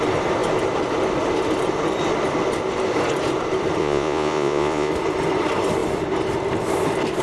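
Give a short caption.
Passenger express train running at speed, heard from aboard a coach: the wheels run on the rails in a steady, loud rumble with no letup.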